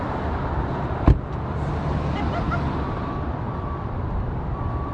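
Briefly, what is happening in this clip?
Street traffic and a car engine running steadily.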